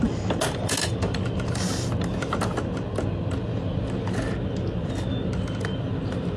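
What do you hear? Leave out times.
Plastic toy garbage trucks handled by hand.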